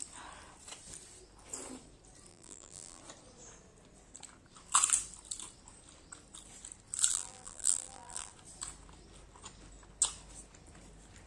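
Close-miked eating: a crisp papad bitten and crunched, with a few loud, sharp crunches in the second half and quieter chewing between them.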